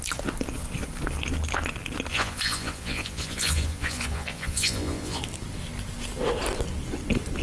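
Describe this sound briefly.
Close-miked biting and chewing of a baked empanada, with many sharp crackles from the pastry crust between bites.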